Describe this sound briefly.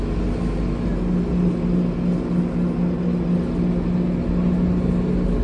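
Interior sound of a Scania K230UB bus on the move: its five-cylinder diesel engine and ZF automatic gearbox running under way, with a steady drone whose pitch shifts several times as the engine speed changes, heard from inside the passenger cabin.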